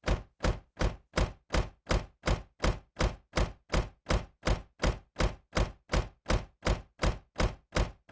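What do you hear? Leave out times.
Car door closing with a solid thunk.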